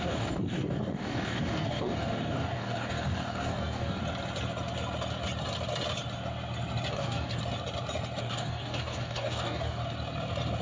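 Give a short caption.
John Deere 5045 D tractor's diesel engine running steadily under load while it pulls a rotavator tilling the soil.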